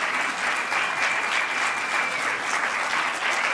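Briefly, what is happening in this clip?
An audience applauding steadily and at length.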